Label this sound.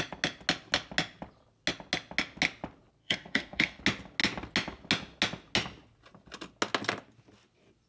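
bench grinder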